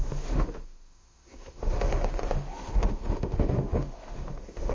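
RC rock crawler driven over rock and dry leaves, heard from a camera mounted on it: the drivetrain runs in spurts while the tyres crunch through leaves and twigs and scrabble on the rock, easing off briefly about a second in.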